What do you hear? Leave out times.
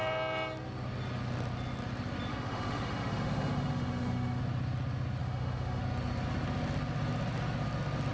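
CSX diesel locomotives passing close by.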